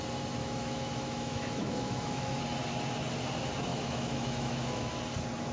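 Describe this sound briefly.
Holz-Her Dynestic 7532 CNC router running, a steady whirring hum with several held tones.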